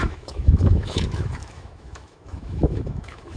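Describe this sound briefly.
A small child's high-pitched wordless vocalizing: several short babbling and squealing sounds that rise and fall.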